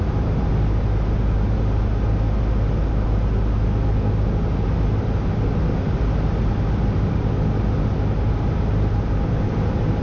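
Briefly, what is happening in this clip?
Single-engine Cessna's piston engine and propeller running steadily, heard inside the cabin.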